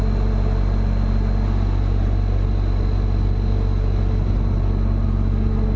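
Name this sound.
sprayer engine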